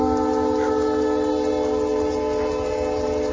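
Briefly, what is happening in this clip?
Freight train rolling past with a steady low rumble.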